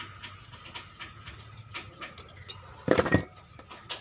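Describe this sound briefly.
Light metallic clicks and knocks as new front brake pads are handled and seated in the disc brake caliper.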